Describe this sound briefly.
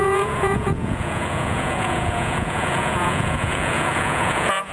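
Lorries in a passing convoy sound their air horns over the noise of their diesel engines and tyres. The horns come in many separate blasts of several pitches.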